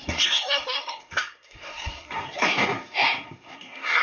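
A toddler laughing and squealing in short, high-pitched bursts, with a quick pulsing laugh near the start.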